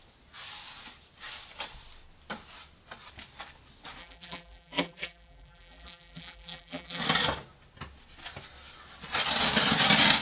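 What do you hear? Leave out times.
Intermittent scraping, rubbing and clinking of hard objects being handled, in scattered short strokes.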